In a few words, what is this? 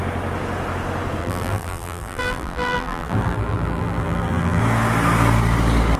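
truck engine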